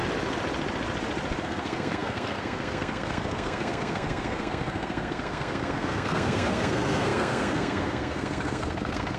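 A steady engine throb over the wash of waves, swelling briefly about six and a half seconds in.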